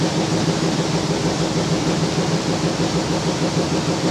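A steady mechanical hum with a constant noisy rumble under it, unchanging in level.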